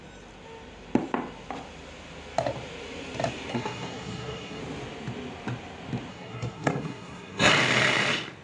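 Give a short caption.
Electric mini food chopper grinding red chillies and shallots to a paste.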